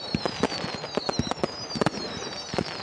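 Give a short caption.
Low-level fireworks display: a dense, continuous crackle of many small bursts.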